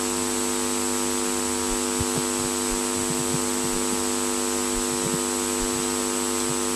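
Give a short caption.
Steady electrical mains hum through the sound system: a constant buzzing drone with many evenly spaced overtones, with a few faint low ticks.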